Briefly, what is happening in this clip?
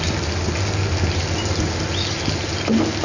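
Spiny gourd slices and onions sizzling steadily as they fry in oil in a pan, stirred with a spatula, over a low hum.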